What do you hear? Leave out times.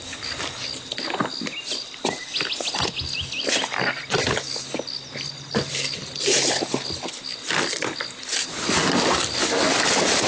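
Camping gear being handled: scattered clicks and knocks of a folding camp chair's metal frame and fabric seat being fitted together.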